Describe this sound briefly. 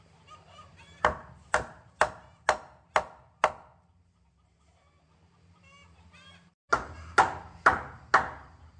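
A wooden mallet drives a steel chisel into a wooden plank, chopping a mortise.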